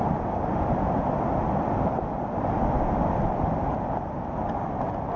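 Floodwater of a swollen stream rushing in brown white water against and under a wooden footbridge: a steady, low rushing noise.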